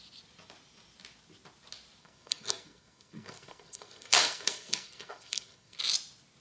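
Scattered short scrapes and rustles of a wet vinyl livery stripe being slid and repositioned on the car's body panel, the loudest about four and a half seconds in.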